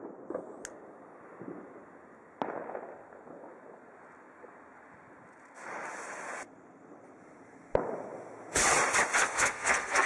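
A jet lighter hisses for under a second as a firework rocket's fuse is lit. About two seconds later, after a sharp click, the Ros-40 rocket motor ignites with a loud rushing, crackling burn that pulses rapidly as the rocket climbs.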